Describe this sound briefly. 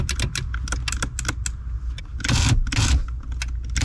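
Power seat control module relays in a 1999 Jeep Grand Cherokee clicking repeatedly as the seat switch is worked, while the vertical seat motors don't move. The clicking is taken as a sign that the switch works and the fault lies in the motors.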